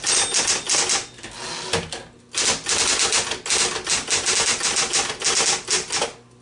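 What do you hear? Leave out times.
Smith-Corona-built Concord 12 electric portable typewriter being typed on: fast runs of key strikes over the electric motor's hum.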